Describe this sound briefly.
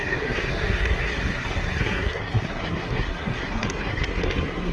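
Bicycle riding over a concrete deck with wind buffeting the microphone: a steady low rumble of wind and rolling tyres.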